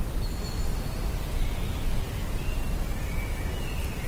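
Woodland ambience: faint, scattered bird calls over a steady low rumble, with a louder rapid bird trill starting near the end.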